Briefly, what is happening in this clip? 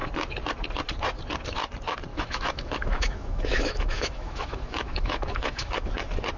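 Close-miked wet chewing and lip smacking of a soft, saucy mince-and-potato dish, a dense run of small sharp clicks, with a wooden spoon now and then scraping a glass bowl.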